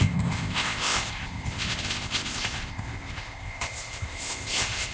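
Plastic packaging rustling and crinkling in irregular bursts as a poly mailer is pulled open and a bubble-wrapped part is handled.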